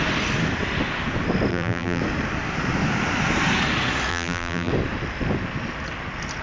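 Steady rushing and rumbling of a bicycle being ridden on a paved road: wind buffeting the microphone, together with tyre and road noise.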